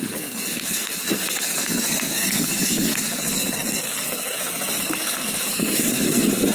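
Boat under way: the engine running, with rushing wind and water noise and scattered clicks and rattles. It starts abruptly just after the opening.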